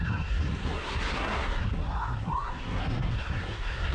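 Small waves lapping and washing onto a sandy shore, with one wash swelling up about a second in, while wind rumbles on the microphone. A few faint distant voices come through in the middle.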